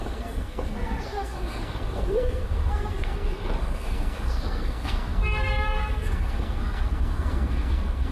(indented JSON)
{
  "title": "mettmann, gasse, stufe",
  "description": "kleiner gassenaufgang zum markt, treppen, lose steinstufe, mittags\nsoundmap nrw: social ambiences/ listen to the people - in & outdoor nearfield recordings",
  "latitude": "51.25",
  "longitude": "6.98",
  "altitude": "129",
  "timezone": "GMT+1"
}